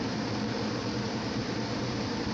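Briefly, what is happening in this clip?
Steady background hiss with a faint low hum underneath, unchanging throughout, with no distinct events.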